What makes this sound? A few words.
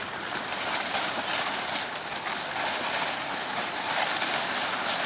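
wind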